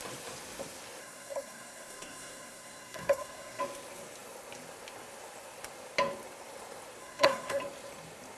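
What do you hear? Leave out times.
Spatula and wooden spoon knocking and scraping against a nonstick frying pan and a stainless steel pot as fried potato chunks are moved into the pot, about a dozen irregular clinks, some with a short metallic ring. A faint sizzle of oil and sauce hisses underneath.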